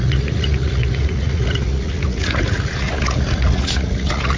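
Kayak on open water: a steady low rumble with scattered light clicks and ticks.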